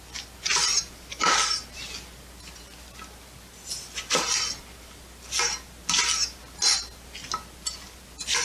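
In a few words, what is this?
knife chopping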